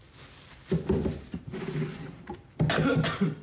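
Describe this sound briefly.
A person coughing.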